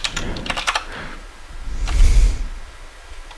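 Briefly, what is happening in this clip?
Keystrokes typed on a computer keyboard in short quick runs as a shell command is entered.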